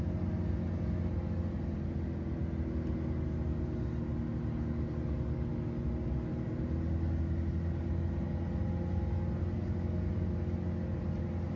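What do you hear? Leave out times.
Heavily loaded truck's engine running steadily on a long steep downhill, its pitch drifting slightly up and down, with the brakes starting to run hot.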